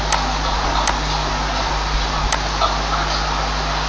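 Computer mouse clicking: a few single, sharp clicks spaced irregularly over a faint steady hiss and low hum.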